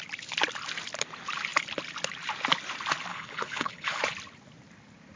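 A dog's paws splashing in shallow water as it wades and paws at the surface: quick, irregular splashes that stop about four seconds in.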